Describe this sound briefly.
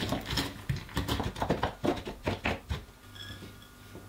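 Mixed nuts being crushed and chopped with a mezzaluna rocking blade on a wooden board.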